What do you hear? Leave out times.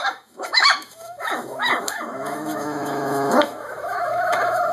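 Young Belgian Malinois puppies whining and yelping in repeated pitched cries.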